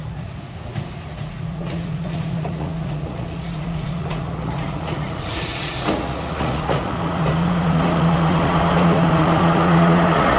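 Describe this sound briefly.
Diesel engine of a Sri Lanka Railways Class S12 power car arriving and passing close by, a steady low drone that grows louder as it nears.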